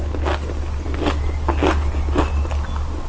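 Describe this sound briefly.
Close-miked crunching of crisp raw lettuce being bitten and chewed.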